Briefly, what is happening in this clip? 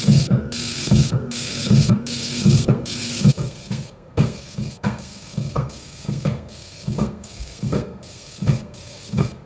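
Kitchen sink tap running.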